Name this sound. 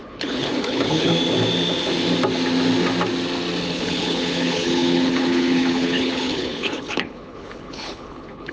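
winch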